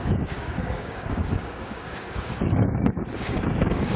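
Wind buffeting the camcorder microphone: an uneven low rumble that rises and falls in gusts, loudest a little before three seconds in.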